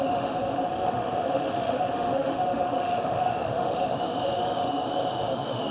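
Gas torch flame burning steadily with a constant rushing noise, played into a small pot to melt pewter for casting.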